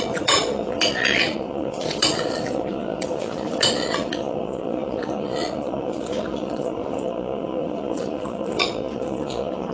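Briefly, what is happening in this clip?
Metal spoon and fork clinking and scraping against a plate.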